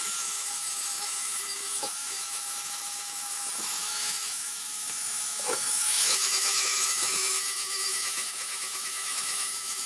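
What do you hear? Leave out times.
A few metallic clinks as metal parts are handled on a steel car wheel.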